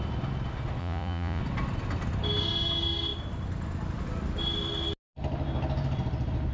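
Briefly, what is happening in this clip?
Busy road traffic.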